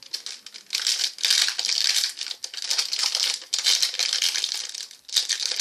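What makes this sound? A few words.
card pack wrapper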